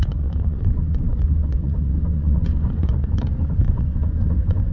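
Road noise from a moving 2010 Toyota Prius: a steady low rumble of tyres and wind, with scattered light ticks.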